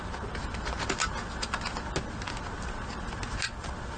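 Clear plastic lid and aluminium foil pan being handled, giving a few sharp clicks and crinkles, the loudest about three and a half seconds in.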